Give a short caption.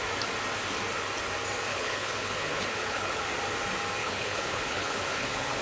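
Steady hiss of water running from a shampoo-basin hand sprayer, rinsing hair and splashing into the basin.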